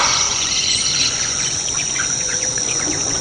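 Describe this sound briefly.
Steady high-pitched drone of insects.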